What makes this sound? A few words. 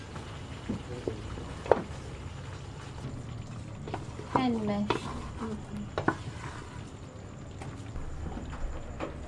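frying food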